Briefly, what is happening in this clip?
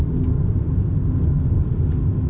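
Car driving, heard from inside the cabin.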